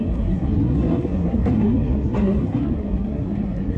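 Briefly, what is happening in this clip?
81-726.1 "Baltiets" metro train running through a tunnel, heard from inside the passenger car: a steady low rumble with occasional sharp clicks.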